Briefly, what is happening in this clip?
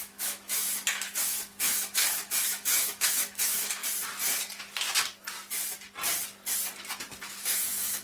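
Aerosol spray-paint can hissing.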